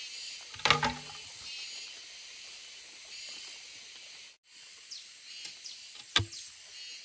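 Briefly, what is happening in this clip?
Scattered light clicks and knocks of hand work on bamboo over a steady high hiss.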